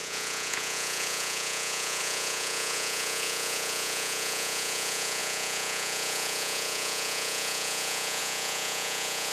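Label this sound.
pressure washer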